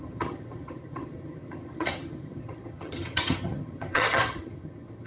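White plastic machine cover panel and a screwdriver being handled on a wooden workbench: scattered light clicks and a rustling scrape, then two loud knocks about three and a half seconds in and another knock near the end.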